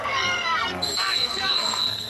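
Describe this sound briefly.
Several people shouting over one another during a youth football play.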